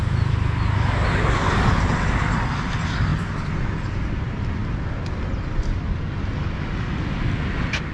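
Road traffic going by: the low rumble of a passing vehicle eases over the first couple of seconds, leaving a steady traffic noise, with one short click near the end.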